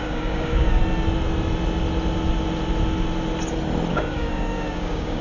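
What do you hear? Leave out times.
Jungheinrich TFG 320s LPG forklift's engine running while its hydraulics are worked.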